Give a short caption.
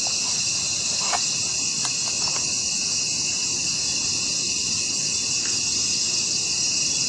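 Steady, high-pitched night insect chorus, crickets trilling without a break, with a few faint clicks here and there.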